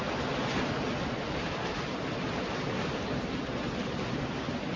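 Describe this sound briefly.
Strong wind buffeting the microphone over choppy water rushing past a small sailboat.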